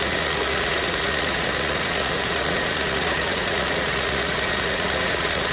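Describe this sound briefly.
Electric sewing machine running at a steady speed as it stitches through fabric, a constant motor hum with a steady whine.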